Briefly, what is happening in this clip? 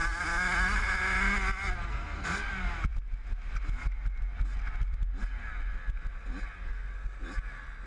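Kawasaki KX85 two-stroke motocross bike engine revving hard and shifting through the gears, pitch climbing and falling again and again, with short drops where the throttle closes. A steady low wind rumble on the helmet microphone runs underneath.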